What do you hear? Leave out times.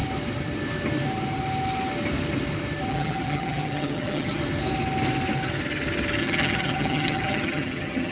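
Freight train of rail tank wagons rolling past, a steady rumble of wheels on the track. Over it a two-note warning signal sounds.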